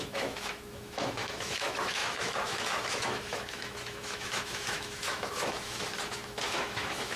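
Scissors snipping through a large paper map while the paper is handled, rustling and crinkling: a run of short, crisp snips and rustles from about a second in.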